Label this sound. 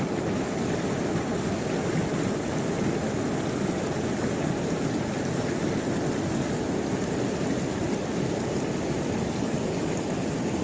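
stream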